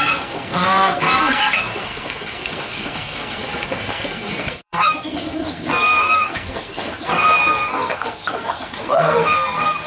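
Domestic chickens clucking and calling in a string of separate calls, broken by a very short gap about four and a half seconds in.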